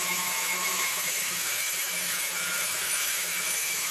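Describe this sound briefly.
Angle grinder with a diamond blade, running in a 45-degree chamfering guide and grinding a bevel along a tile's edge.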